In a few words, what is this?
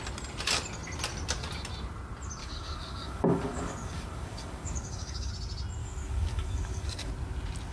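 aluminium foil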